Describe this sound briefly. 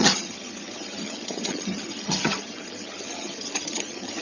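Beaded string with bangles dragged and swished across a bedspread: a scatter of brief rustles and clicks of beads and bangles on cloth.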